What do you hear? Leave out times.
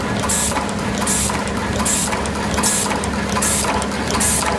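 Automatic wire cutting, stripping, twisting and crimping machine running through its cycle.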